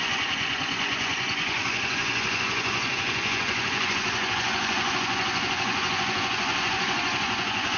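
Honda GX240 8 HP single-cylinder engine running steadily at a fast idle while being fed hydrogen-oxygen (HHO) gas from dry cells.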